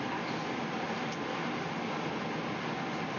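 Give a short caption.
Steady cabin noise of a Boeing 777-300ER in flight: an even rush of airflow and engine noise with faint steady hums, and a few faint clicks.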